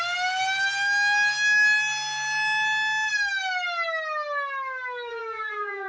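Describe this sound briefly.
MS-490 electric motor siren given a short run.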